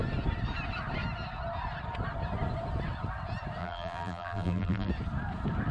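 A large flock of snow geese calling overhead: a dense, continuous chorus of overlapping honks and yelps, over a low wind rumble on the microphone.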